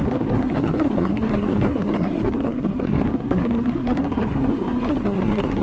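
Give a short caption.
Steady loud rumble and rattle of a bicycle-mounted camera shaking over cobblestones, with wind on the microphone.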